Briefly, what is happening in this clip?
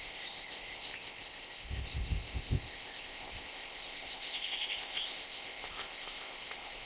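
Steady high-pitched insect trilling.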